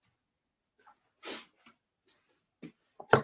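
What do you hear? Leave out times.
A few faint clicks and a short rustle.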